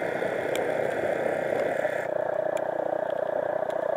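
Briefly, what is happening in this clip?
Steady wash of surf on a sandy beach, with a few faint ticks.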